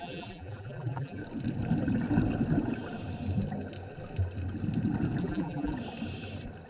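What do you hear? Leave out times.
Scuba diver's regulator breathing underwater.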